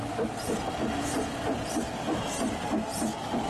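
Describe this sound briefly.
Small narrow-gauge steam tank locomotive moving slowly.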